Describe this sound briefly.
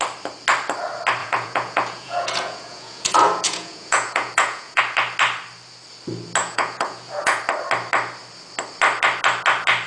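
Sharp metallic pings in quick runs of several strikes, each ringing briefly, as the aluminium viscous fan clutch of a Toyota Land Cruiser 90 is tapped and worked with a metal tool during its silicone-oil refill.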